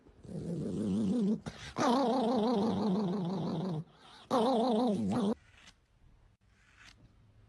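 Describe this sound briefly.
A dog gives three long, wavering howl-like calls, its pitch wobbling quickly up and down; the first is shorter and quieter, the last two loud. After them only faint scattered sounds.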